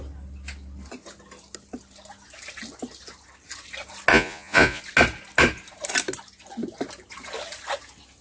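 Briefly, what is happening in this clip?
A series of sharp knocks and clattering in irregular groups, with stretches of rustling or splashing between them.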